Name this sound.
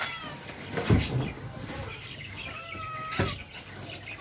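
cat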